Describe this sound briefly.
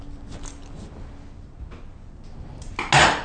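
Small knife paring the peel off a lemon: faint scraping and small clicks.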